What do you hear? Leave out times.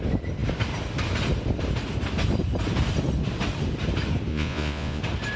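CSX freight train's multilevel autorack cars rolling past, with a steady rumble and irregular wheel clacking over the rail joints.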